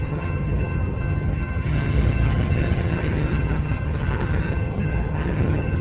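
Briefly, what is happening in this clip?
Covered hopper cars rolling slowly over a road grade crossing.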